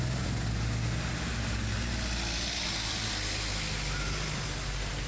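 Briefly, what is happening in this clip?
Street traffic.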